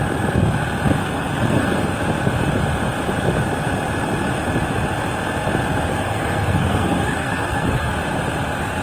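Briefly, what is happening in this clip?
Motorcycle engine running steadily while riding uphill.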